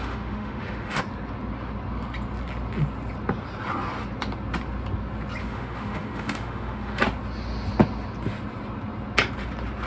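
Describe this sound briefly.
A white cardboard vinyl-record mailer being opened with a folding knife: the tape is slit and the flaps are pulled back, giving scattered clicks, taps and cardboard scrapes over a steady low hum.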